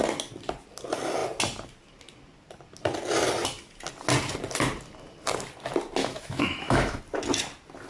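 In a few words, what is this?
box cutter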